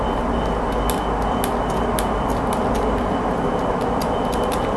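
Small scissors snipping the string of a beaded kandi panel: a scattering of sharp, irregular clicks over a steady background hum.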